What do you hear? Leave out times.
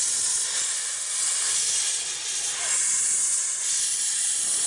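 Narrow-gauge steam locomotive letting off steam.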